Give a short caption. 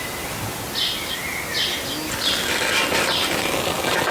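Small birds chirping and singing in short repeated phrases while a kindling fire of dry twigs begins to crackle faintly.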